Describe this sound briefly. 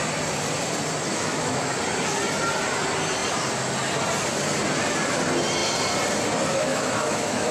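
Double-decker carousel turning, a steady rolling rumble, under indistinct background chatter.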